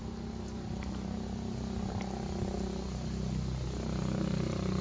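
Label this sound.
engine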